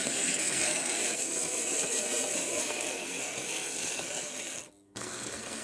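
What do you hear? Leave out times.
Model railway trains running on the track: a steady whir of a small electric motor with rattling wheels.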